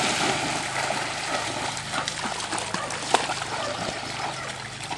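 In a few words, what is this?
dogs swimming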